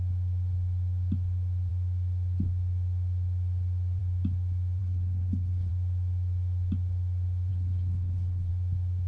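A steady low hum, with a handful of faint computer clicks scattered through it as a line is drawn on screen.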